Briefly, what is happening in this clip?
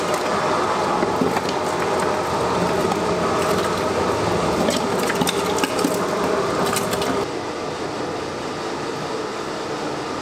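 Large electric meat grinder running under load, mincing chunks of raw pork and beef, with a steady mechanical hum and frequent sharp clicks.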